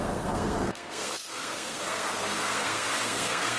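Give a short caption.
A drill press running with a cutter working in a motorcycle piston.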